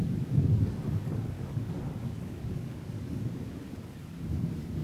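Rolling thunder from a thunderstorm: a deep rumble, loudest in the first second, slowly dying away, then swelling again briefly near the end.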